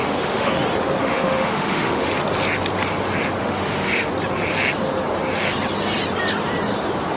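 Short, irregular bird calls over a steady outdoor background noise.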